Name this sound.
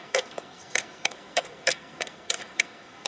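wading, mussel shells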